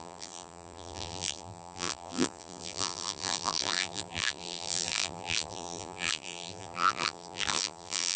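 Glossy red slime squeezed and pressed by hand into a jar, giving irregular sticky clicks and pops. It is faint at first, and the clicks come thick and fast from about a second in.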